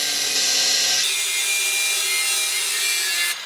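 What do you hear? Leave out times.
Angle grinder cutting through the bottom of a steel boat-trailer support leg.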